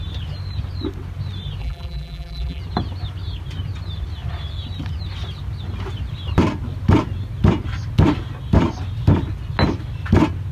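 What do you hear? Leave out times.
Stone pestle pounding herbs in a stone mortar.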